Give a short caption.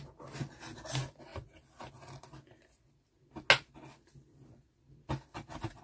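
Plastic toy parts and their packaging being handled: faint rustling with scattered sharp clicks and knocks.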